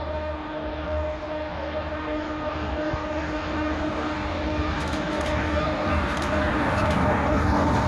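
Siemens Vectron Dual Mode (class 248) locomotive approaching with a freight train: a steady droning hum with a few held tones over a low rumble, growing louder as it nears.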